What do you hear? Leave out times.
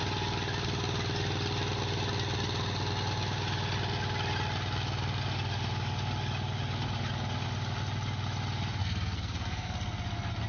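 Small vintage crawler tractor's engine running steadily under load as it tows a reaper-binder cutting wheat.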